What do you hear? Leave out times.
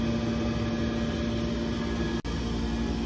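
Steady drone of running boiler-room machinery: one strong low hum with many fainter steady tones above it, unchanging throughout.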